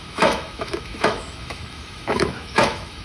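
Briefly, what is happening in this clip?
Recoil pull-starter of a Suzuki 20 hp four-stroke outboard jerked over and over, each short pull stopping dead with a sharp knock, about eight in all at uneven spacing. The engine will not turn over, and the owner suspects it is locked up after overheating.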